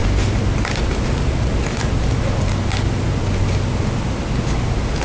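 Tarot cards handled in a fanned deck, giving a few faint clicks and slides as the cards are moved apart, over a low steady hum.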